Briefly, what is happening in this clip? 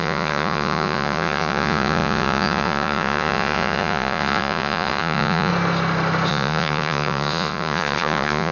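Small motor scooter engine running steadily while riding.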